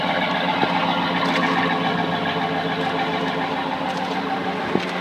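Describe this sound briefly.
2009 Cadillac Escalade's V8 idling steadily.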